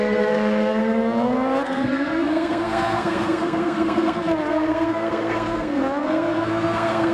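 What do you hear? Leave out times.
A BMW E30's enlarged M20 straight-six held at high revs while the car spins donuts, the rear tyres spinning and smoking.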